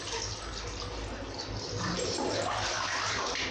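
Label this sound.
bath water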